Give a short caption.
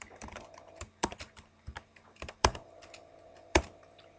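Typing on a computer keyboard.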